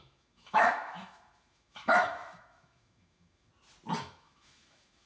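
Husky-type puppy barking at a sleeping pig to rouse it. A low growl trails off at the very start, then come three sharp barks about a second and a half apart, the third one softer.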